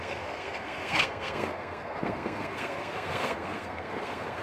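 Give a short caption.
Steady rushing of a fast river, with scattered rustles and knocks of camping gear being packed into a dry bag.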